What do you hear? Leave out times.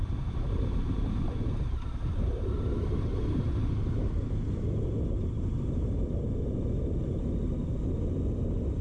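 Honda VFR1200's V4 engine running steadily at low road speed, a continuous low rumble.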